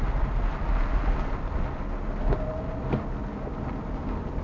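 A car driving on a wet road in rain, heard from inside the cabin: a steady low rumble of engine and tyres with a few scattered sharp taps of raindrops on the windshield.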